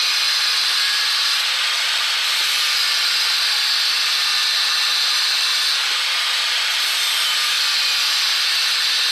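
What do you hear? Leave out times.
Angle grinder with an abrasive disc running without a break, cutting into the steel laminated core of a microwave oven transformer. The sound is a steady, loud grinding, with most of its energy high up and a faint motor whine beneath.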